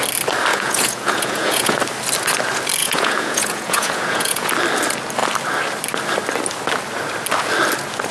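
Footsteps on loose rocky gravel: an irregular series of crunches and sharp clicks as someone walks over the stony trail.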